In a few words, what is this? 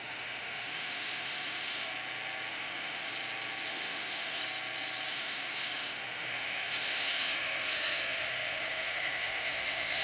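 lathe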